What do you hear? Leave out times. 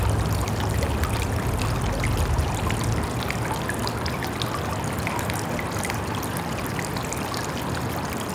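Water trickling steadily into a garden pond, a constant splashing with a low hum underneath.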